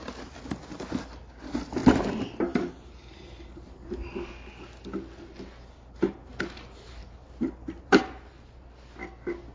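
Cardboard rustling and crinkling as a small metal box is pulled out of a carton and handled, with several sharp knocks and clunks, the loudest about seven and a half seconds in.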